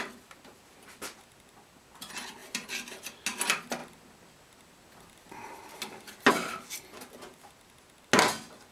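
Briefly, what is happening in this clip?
Irregular metal clicks, knocks and short scrapes as a small metal fan impeller is handled and pushed down on its press-fit motor shaft.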